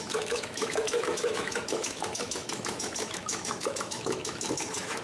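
Wire whisk beating eggs and milk in a stainless steel mixing bowl: rapid, even clicking of the wires against the steel, with the wet slosh of the liquid.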